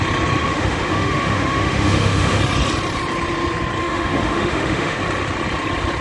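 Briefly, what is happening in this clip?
A motor vehicle's engine running steadily, a low rumble with a steady whine over it, and voices faintly in the background.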